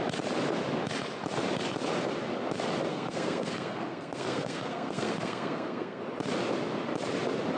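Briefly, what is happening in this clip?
A 96-shot firework battery (cake) firing shot after shot in quick succession: a dense string of launch thumps and bangs.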